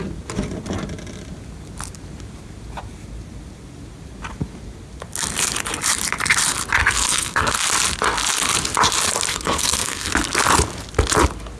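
A thin plastic tray of foam-bead slime being handled and pulled at, crinkling and crackling densely from about four and a half seconds in, after a few faint clicks.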